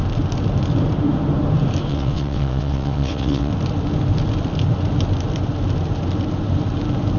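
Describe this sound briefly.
Duster 1.3 TCe 4x4 driving at a steady speed: a continuous low drone of engine and tyre noise, with faint scattered ticks over it.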